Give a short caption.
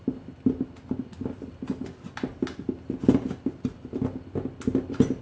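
A spatula stirring and scraping thick cake batter in a stainless steel mixing bowl: a steady run of quick knocks and scrapes against the metal.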